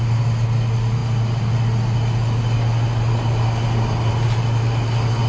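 Steady low hum of a ship's machinery, with an even hiss above it.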